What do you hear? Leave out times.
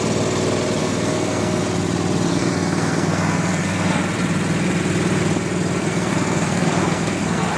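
1931 BSA three-wheeler's V-twin engine running steadily as the car drives along.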